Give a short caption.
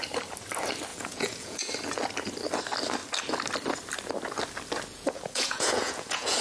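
A man eating braised pork knuckle with rice, chewing and slurping mouthfuls in irregular bursts, with occasional clinks of chopsticks against a metal bowl.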